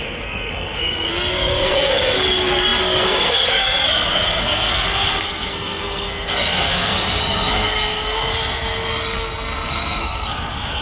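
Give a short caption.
Freewing F-22 Raptor RC jet's twin 90 mm electric ducted fans whining in flight, the pitch rising and falling with the throttle.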